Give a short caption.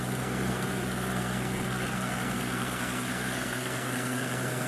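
Kubota compact tractor's diesel engine running steadily as it pulls a rear rotary tiller through flooded paddy mud.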